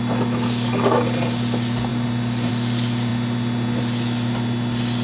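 Microwave oven running with a steady low hum while it heats food. A few soft swishes of a paper towel wiping the countertop come and go over it.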